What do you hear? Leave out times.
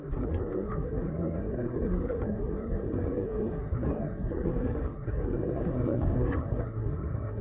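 An off-road vehicle driving on a rough gravel dirt road, heard from on board: the engine's steady hum over the rumble and rattle of the tyres and body on the uneven surface.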